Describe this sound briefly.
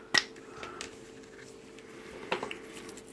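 Plastic parts of a 1/16 scale BMW Isetta model kit being handled and pressed together: small clicks and taps.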